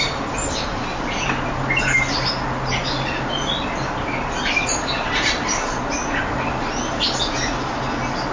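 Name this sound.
songbird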